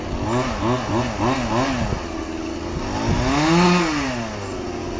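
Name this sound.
chainsaw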